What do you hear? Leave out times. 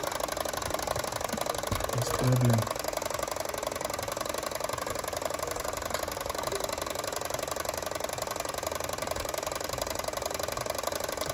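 Wind-up clockwork timer of a shape-matching board game ticking rapidly and steadily as it runs down.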